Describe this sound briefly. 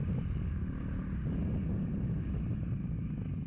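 Dirt bike engine ridden hard on rough trail, heard from the bike itself: the revs keep rising and falling with the throttle.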